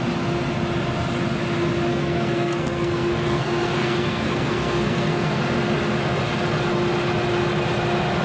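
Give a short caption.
Claas Jaguar 970 forage harvester's MAN V8 engine running under load while its header cuts and chops sorghum, with a steady hum over the engine noise. It grows louder as the machine comes closer, with the tractor hauling the trailer alongside.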